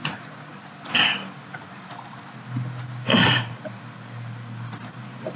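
Computer keyboard typing: a few scattered keystrokes, with one louder short burst of noise about three and a half seconds in.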